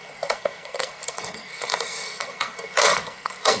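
Plastic housing of a Philips Wake-up Light being pried apart with a thin tool: light clicks and scrapes, then a loud sharp snap about three seconds in and a second one just after as the case comes free.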